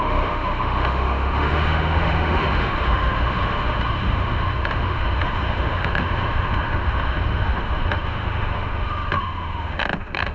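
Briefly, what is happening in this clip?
Motorcycle being ridden on the road: engine running under steady wind and road noise.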